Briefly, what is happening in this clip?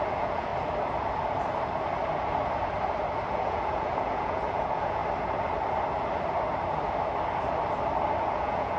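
Steady running noise of an SMRT Kawasaki C151A electric metro train, heard from inside the car while it travels between stations: an even rumble of wheels on rail with a faint steady whine.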